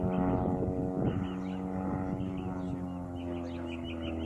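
Small propeller airplane flying overhead: a steady engine-and-propeller drone whose pitch slowly falls as the plane passes and draws away.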